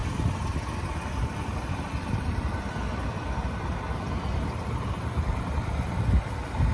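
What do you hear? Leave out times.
Honda Z50J's small 49cc four-stroke single-cylinder engine idling steadily.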